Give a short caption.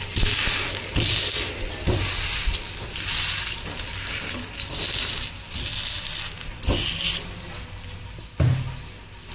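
Ragi adai sizzling in sesame oil on a hot dosa griddle, the hiss swelling and fading. A metal ladle presses and scrapes the dough flat, with a few light knocks against the pan.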